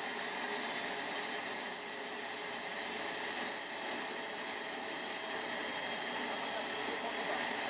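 Small gas turbine in a model GT3 turbine locomotive running: a loud, steady rushing noise with a high whine on top that wavers slightly in pitch.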